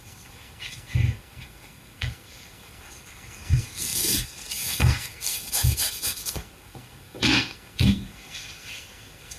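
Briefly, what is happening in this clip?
Thick cotton cord faintly rustling and scraping as it is drawn through crochet stitches with a large crochet hook.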